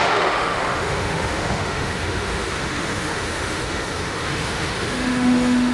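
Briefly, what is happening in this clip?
Automatic cup filling and sealing machine running, a steady clattering mechanical noise.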